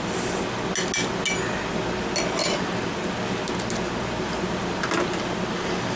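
Smokeless shotgun powder poured from a metal scoop through a plastic funnel, with a brief hiss of pouring. A few sharp clicks of the scoop against the funnel follow about a second in, then lighter scattered taps and clicks.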